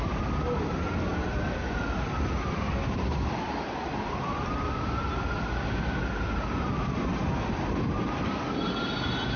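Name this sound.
siren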